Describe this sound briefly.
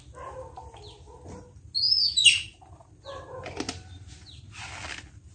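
Baby monkey giving short high-pitched squeaks.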